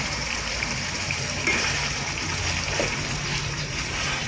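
Chicken pieces frying in oil and their own juices in a nonstick pan, a steady sizzle, with a sharp knock of the spatula against the pan about one and a half seconds in and a fainter one at about three seconds.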